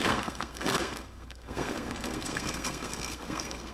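A plastic snack bag ripped open with two quick tears, then crinkling and a light rattle as small crackers are poured into a glass bowl.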